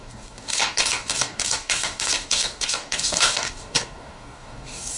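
A tarot deck being shuffled by hand: a quick, irregular run of card snaps and flicks that stops about four seconds in.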